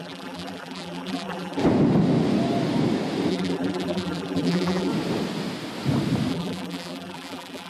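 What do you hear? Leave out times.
Tropical storm.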